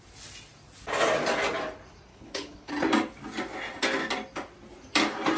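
Short grass broom sweeping a tiled floor in a series of strokes, with small stools scraping and knocking on the tiles as they are pushed aside. The loudest strokes come about half a second in and near the end.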